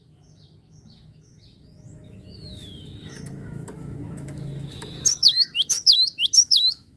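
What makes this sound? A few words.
cinereous tit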